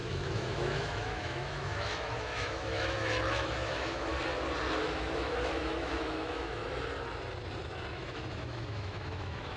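A field of super late model dirt-track race cars with V8 engines racing around the oval, the engine pitch rising and falling as they pass.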